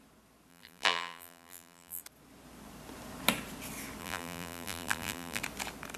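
A single knock about half a second in, then light clicks over a soft, low hiss that slowly builds from about two and a half seconds in, as a long-reach lighter is brought to a homemade water-bottle alcohol stove filled with denatured alcohol.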